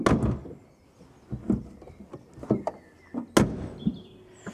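Citroën C6 bonnet being shut: a thump just after the start, a few lighter knocks as it is pressed down, then a louder slam about three and a half seconds in. The owner says the bonnet doesn't fit because he didn't line it up properly.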